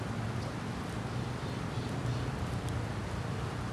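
Steady rain falling, an even hiss with a low rumble beneath it.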